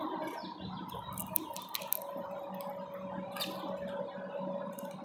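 Sharp scattered clicks of a male house finch pecking and cracking seed on a tray feeder, over a steady low hum.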